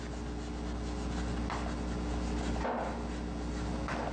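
Steady low electrical hum with three brief rustling scrapes about a second apart.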